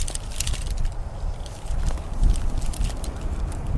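Wind buffeting the microphone as a steady low rumble, with scattered small clicks and crackles over it.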